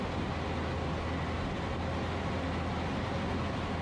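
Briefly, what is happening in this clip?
Cat D7 crawler bulldozer working: its diesel engine runs under load while the steel tracks clatter steadily.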